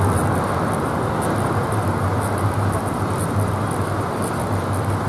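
Steady low rumble of city background noise with a low hum underneath, no single distinct source standing out.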